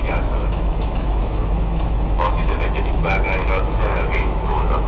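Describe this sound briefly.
Railway station public-address announcement over the platform loudspeakers, the voice echoing under the train shed, with heavy wind rumble on the microphone.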